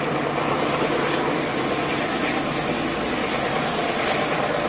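Steady drone of a diesel freight locomotive's engine approaching along the line, heard before the train comes into view.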